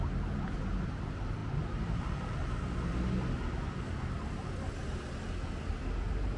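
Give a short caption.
City street traffic: a steady low rumble of passing vehicle engines and tyres, with a few brief higher bursts along the way.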